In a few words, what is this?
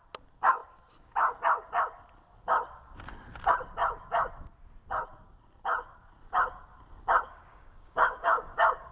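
dog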